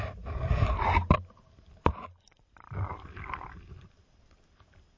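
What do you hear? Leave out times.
Underwater handling of a speared parrotfish: scattered sharp clicks and knocks from gloved hands and spear gear, with longer rushing bursts of noise.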